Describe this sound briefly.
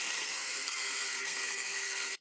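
Electric angle grinder cutting into a metal panel.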